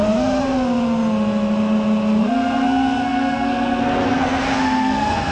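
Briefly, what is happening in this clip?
Electric motors and propellers of a small camera drone whining in flight, the pitch mostly steady.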